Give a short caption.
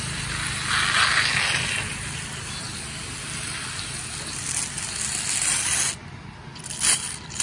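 Hand pump sprayer misting water onto a potted seedling's soil: a steady hiss.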